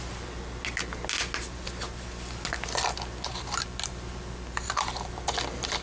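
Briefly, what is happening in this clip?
Small spray bottle of room and linen spray being handled: scattered light clicks and taps.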